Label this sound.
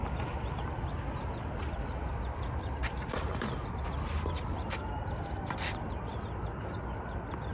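tennis ball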